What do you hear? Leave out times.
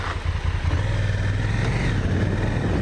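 Honda CRF1000L Africa Twin's 998 cc parallel-twin engine revving up and down through the gears while ridden off-road, with gravel and wind noise under it. The sound changes abruptly several times at edits between onboard camera shots.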